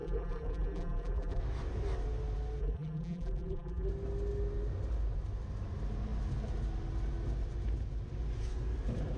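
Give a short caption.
Ferrari engine and road noise heard from inside the moving car's cabin: a steady low rumble.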